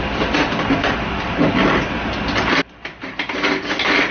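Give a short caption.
Hand-pulled kitchen chopper with a white lidded bowl, worked in quick repeated pulls that give a run of rasping, whirring strokes as its blades chop garlic and onion.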